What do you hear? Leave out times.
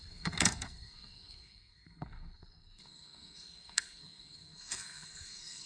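A steady high-pitched insect drone, like crickets, with a few sharp knocks and clicks.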